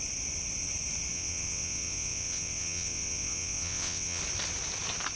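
Dense night chorus of crickets and other insects, shrilling steadily in several high bands. In the last two seconds a few short clicks and knocks break in.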